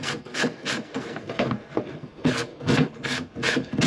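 Threaded plastic caps on the magnet housings of a MagnaCleanse system-flushing unit being screwed down by hand. The threads rasp in short, even strokes, about three a second.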